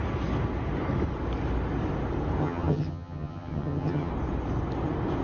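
Road and engine noise heard inside a car cabin at highway speed: a steady, loud noise with no speech. It eases a little about two and a half seconds in and falls off sharply near the end.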